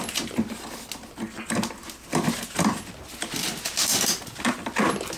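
Irregular clicks and knocks of an MBS 8-inch off-road wheel and its belt pulley being fitted onto an electric-skateboard truck axle, with the drive belt seated on the pulley. There is a brief rasp a little after three and a half seconds in and a sharper knock about five seconds in.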